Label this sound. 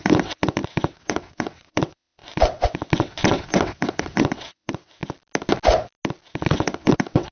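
knocking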